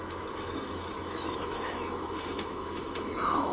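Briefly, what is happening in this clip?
Steady low background hiss with a few brief, faint whispers or breaths close to the microphone.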